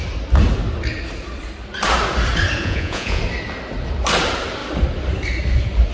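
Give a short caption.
Badminton rally.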